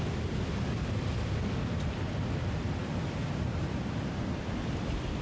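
Ocean surf breaking and washing over a rocky shore, a steady wash of water with wind rumbling on the microphone.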